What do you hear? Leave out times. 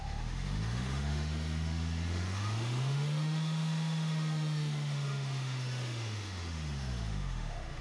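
Tata Vista's Quadrajet diesel engine idling, heard from the open engine bay.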